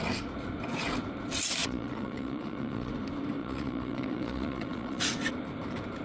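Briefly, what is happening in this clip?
A steel scriber scratching lines into stainless steel sheet along a steel rule, with scraping and light clatter of the rule on the metal, over a steady low hum.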